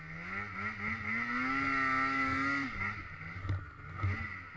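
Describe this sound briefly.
Snowmobile engine pulling hard through deep powder while breaking trail. Its pitch climbs and drops several times as the throttle is opened and eased, with steadier stretches between.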